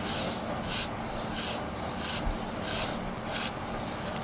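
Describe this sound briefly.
A cat nosing and mouthing a rubber grooming brush.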